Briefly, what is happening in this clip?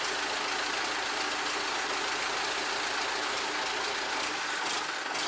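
IFA W50 truck's naturally aspirated diesel engine idling steadily just after a cold start, with its pre-heater used to help it fire.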